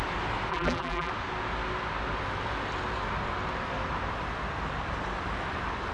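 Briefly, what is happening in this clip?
City street traffic: a steady low rumble of cars.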